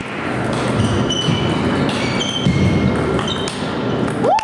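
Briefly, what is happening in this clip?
Table tennis balls clicking off bats and tables in a sports hall where several matches are being played at once.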